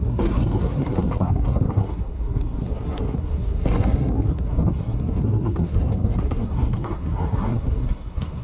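Wind buffeting the microphone as an electric mountain bike rides fast down a dirt trail, with a heavy tyre rumble and scattered sharp rattles and clicks from the bike over the bumps. It eases a little near the end.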